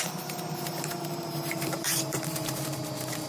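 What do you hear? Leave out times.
A metal spoon scraping and tapping on a plate and hands pressing and handling nori sheets, in scattered clicks and scrapes.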